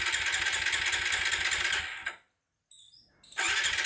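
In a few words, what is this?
motorcycle starter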